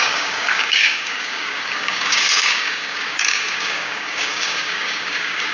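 Battery-powered toy train motor and plastic gears whirring steadily. A few sharp plastic clicks come through, from the small plastic coal pieces and scooper being handled.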